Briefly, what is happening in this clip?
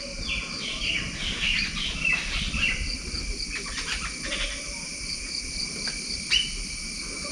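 Forest morning ambience.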